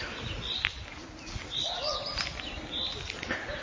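European starling singing: a faint, varied string of short high whistles and clicks.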